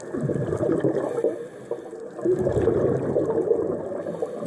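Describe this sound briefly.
Scuba diver's regulator underwater.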